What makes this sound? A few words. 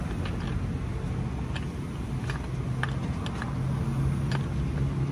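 scraping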